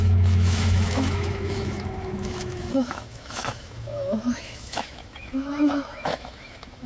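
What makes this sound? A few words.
animal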